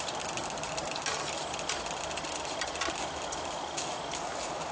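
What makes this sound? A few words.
spoon and can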